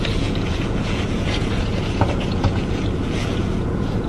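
Steady low rumble inside a car cabin, the sound of a running vehicle, with two faint clicks a little after two seconds in.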